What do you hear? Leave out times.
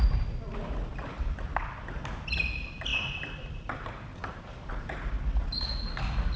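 Celluloid-type table tennis balls ticking off tables and bats in irregular clusters, mixed with a few loud sharp knocks and shuffling footsteps on a wooden sports-hall floor.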